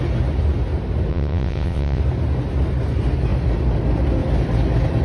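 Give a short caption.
Freight train of tank cars and covered hoppers rolling past: a steady rumble of wheels on rail, with repeated clacks as the wheels cross rail joints.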